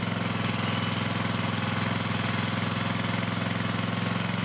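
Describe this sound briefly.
5 hp Briggs & Stratton single-cylinder engine of a portable generator running steadily at governed speed on its freshly cleaned and rebuilt carburetor.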